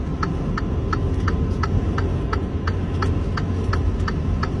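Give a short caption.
Inside a truck cab: steady deep engine rumble with a rapid, even ticking.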